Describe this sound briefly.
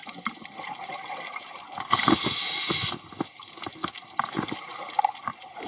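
Underwater scuba breathing.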